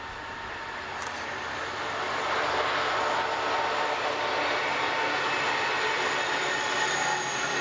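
A MaK G1206 diesel-hydraulic locomotive approaches and passes with a train of empty grain hopper wagons. The engine and rolling noise swell over the first three seconds, then hold steady as the wagons run by.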